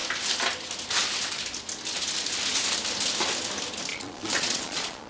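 Clear plastic wrapping crinkling and rustling as a bagged foam model-airplane wing is handled and set back into a foam shipping box, dying down near the end.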